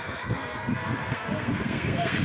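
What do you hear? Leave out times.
Small quadcopter drone hovering low, its propellers giving a steady, multi-toned buzzing whine, with a gusty rumble of air on the microphone.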